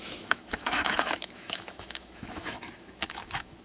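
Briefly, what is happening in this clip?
Gloved hands handling and stacking a pile of trading cards.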